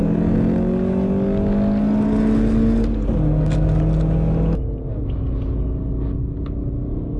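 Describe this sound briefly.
Car engine under hard acceleration through the gears.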